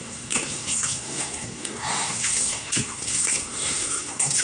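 Eating sounds: fingers mixing and scooping rice and curry on steel plates, with chewing and lip smacks. A few sharp, irregular clicks and smacks stand out.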